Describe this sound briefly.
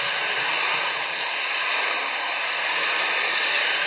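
Electric 1:10 radio-controlled touring cars racing: a steady, high-pitched whine of the motors mixed with the hiss of their tyres on the track.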